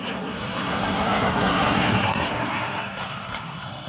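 A motor vehicle passing by: its engine hum and noise build to a peak about two seconds in, then fade away, with a brief knock near the loudest point.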